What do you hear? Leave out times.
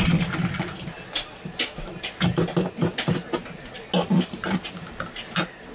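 Hard plastic parts of a Fisher-Price Octonauts Peso's Medical Buggy toy clicking and knocking against each other and on a tabletop as they are handled.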